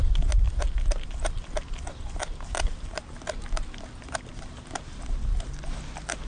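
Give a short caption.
Doberman gnawing on a raw frozen pig's foot.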